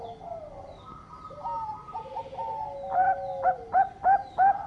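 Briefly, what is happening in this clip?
Zebra dove (Bangkok-type perkutut) cooing.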